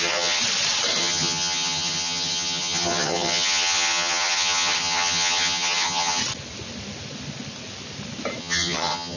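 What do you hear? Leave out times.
Tomato and broccoli sizzling as they stir-fry in a hot oiled stainless-steel wok, with a spatula scraping and clinking against the pan.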